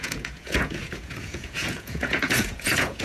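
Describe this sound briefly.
A cardboard toy box being opened and its packaging handled: scattered rustling, scraping and clicks of cardboard and plastic.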